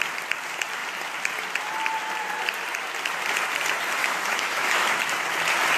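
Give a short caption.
Audience applauding, a dense patter of many hands clapping.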